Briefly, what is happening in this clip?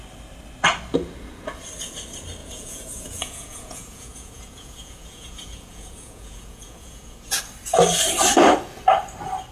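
Household objects knocking and clattering as they are handled on a hard kitchen countertop.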